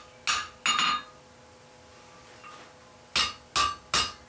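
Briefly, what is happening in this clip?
Blacksmith's hand hammer striking red-hot iron on an anvil, in runs of several quick blows with short pauses between.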